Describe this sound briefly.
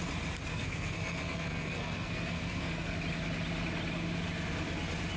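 Car engine idling steadily.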